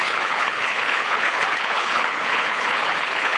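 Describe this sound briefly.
Audience applauding as a performer walks on stage.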